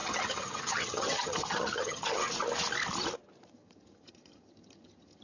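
Hamster exercise wheel rattling and clicking rapidly as a hamster runs in it, stopping suddenly a little over halfway through. After that only faint scattered ticks.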